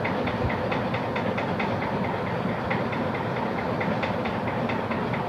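Steady mechanical running noise with a regular, rapid ticking, about four ticks a second.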